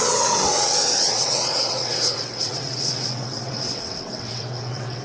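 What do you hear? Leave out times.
The Schubeler 120 mm electric ducted fan of a Sebart Avanti XS RC jet, whining high in flight.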